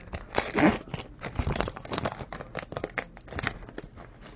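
A 2020 Topps Allen & Ginter hobby pack's wrapper being torn and crinkled open by hand: a run of irregular crackles and rips that thins out near the end.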